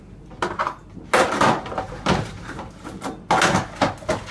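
Plastic meat tray and wrapping being handled on a kitchen counter: a run of short crackles and knocks, the loudest about a second in.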